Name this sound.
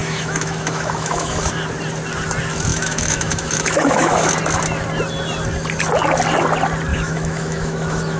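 coot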